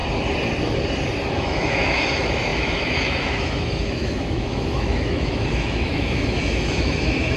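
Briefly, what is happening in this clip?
Boeing 767's twin jet engines running on the runway for takeoff: a steady rushing noise with a held whine, slowly growing louder.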